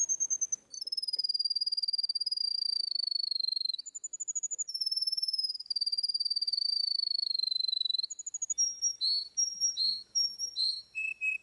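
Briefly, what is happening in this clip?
A small yellow finch singing: high, clear whistled phrases, some long and slowly falling, others quick runs of short repeated notes, with brief pauses between phrases.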